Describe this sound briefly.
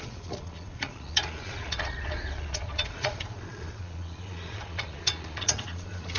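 Irregular metallic clicks and taps as a bolt is worked by hand into the lower brake caliper bracket of a Chevy Suburban, the fitter feeling for the thread to start.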